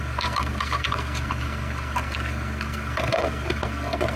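Light clicks and taps of Trivial Pursuit game pieces and cards being handled, in a cluster about half a second to a second in and again a little after three seconds.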